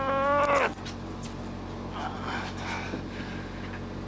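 A man's long, strained, high-pitched groan of effort lasting about a second, rising at the end as he heaves on a heavily loaded rod. A steady low hum runs underneath.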